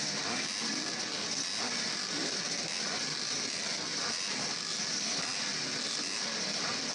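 A pack of classic two-stroke motocross bikes running and revving together on the start line, many engines overlapping into one steady, dense din while waiting for the start.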